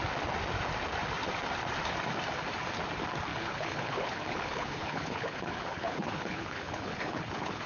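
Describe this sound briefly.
A shoal of pangasius catfish thrashing and splashing at the pond surface as they take feed, a dense continuous splashing.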